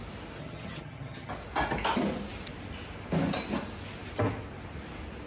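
Kitchen wall-cabinet door opened and shut as a ceramic bowl is taken out: a few short knocks and clatters about one and a half, three and four seconds in, the last the sharpest.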